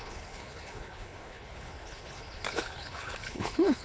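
Shallow river current rippling and rushing steadily. Near the end come a few short, sharp noises as the hooked bass is handled and let go into the water, and a brief grunt from the angler.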